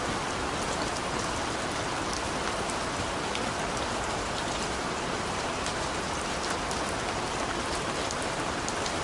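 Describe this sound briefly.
Steady rain-like patter: an even hiss with many faint ticks scattered through it, unchanging throughout.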